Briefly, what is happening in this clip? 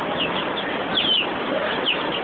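Young chickens about three weeks old peeping: many short, high, falling peeps in quick runs with brief lulls.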